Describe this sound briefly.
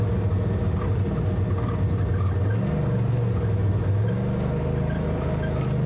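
ATV engine running as it drives over sand.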